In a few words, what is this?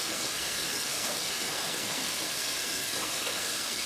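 steam locomotive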